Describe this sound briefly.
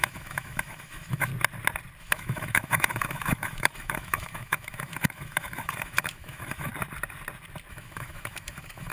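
Mountain bike ridden fast along a dirt trail, heard from a camera on the rider: a continuous rumble of wind on the microphone and tyres on dirt, with frequent rattles and knocks from the bike jolting over bumps.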